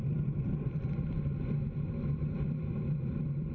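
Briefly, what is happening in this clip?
Steady, loud drone of a tipper truck's diesel engine, heard from a bicycle riding close behind it, mixed with wind and road rumble on the bike-mounted action camera.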